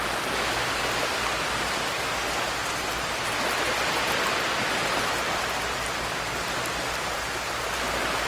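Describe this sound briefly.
Small waves of an incoming tide lapping and washing over a flat sandy beach.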